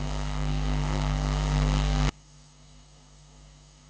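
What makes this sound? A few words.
electrical hum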